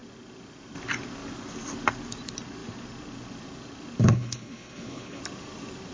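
A few light clicks of a tiny metal spoon against a small ceramic cup as beaten egg is scraped out of it, with one louder knock a little past halfway.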